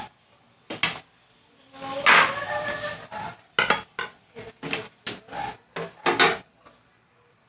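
Kitchen dishes and utensils knocking and clinking in a string of short, separate hits, the loudest about two seconds in, with a brief ring after it.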